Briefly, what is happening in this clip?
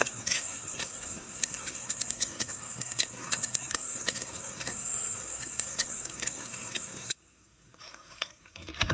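Pen writing by hand on journal paper.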